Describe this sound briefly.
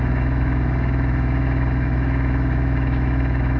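RK25 compact tractor's diesel engine idling steadily.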